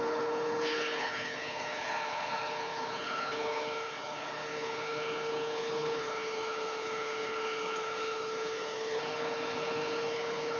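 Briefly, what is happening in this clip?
DeWalt 735 thickness planer running at full speed with a steady whine, its chip-ejection fan blowing shavings through the dust hose while a rough 2x4 feeds through on a light cut.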